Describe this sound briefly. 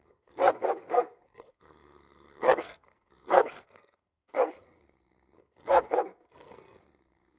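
A large dog barking repeatedly, about sixteen sharp, loud barks coming singly and in quick pairs and triplets.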